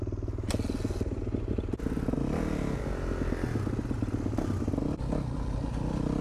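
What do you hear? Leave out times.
Yamaha YZ250F four-stroke single-cylinder dirt-bike engine, heard close up from the rider's position.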